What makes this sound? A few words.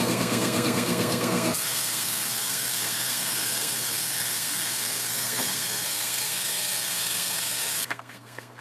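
sewing machine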